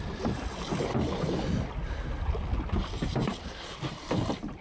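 Small boat drifting at sea: wind on the microphone and water moving against the hull, with a few sharp knocks, the loudest about a second in and again past the middle.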